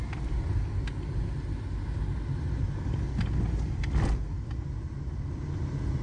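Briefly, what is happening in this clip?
Car cabin noise while driving on a rough unpaved gravel road: a steady low rumble of engine and tyres, with a few short knocks from bumps in the road.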